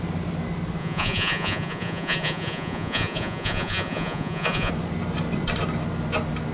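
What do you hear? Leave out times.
Irregular light clicks and taps of wooden handle scales being handled and test-fitted against a machete's steel tang on a wooden workbench, some in quick clusters of several knocks.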